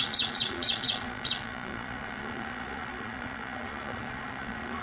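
Australorp chick peeping: a quick run of about eight high, short peeps, roughly five a second, that stops about one and a half seconds in, leaving only a faint steady hum.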